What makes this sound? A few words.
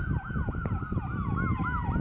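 ambulance siren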